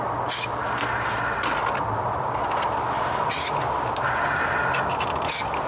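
Aerosol spray-paint can giving short bursts of spray, four brief hisses a few seconds apart, with paper rubbing as a paper mask is slid across the painting.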